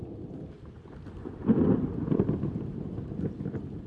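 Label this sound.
thunder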